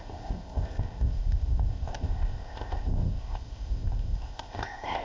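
Handling noise of RC battery leads being unplugged and multimeter probes clipped on: a few light clicks over an uneven low rumble.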